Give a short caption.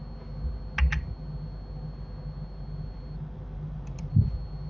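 Computer mouse and keyboard clicks.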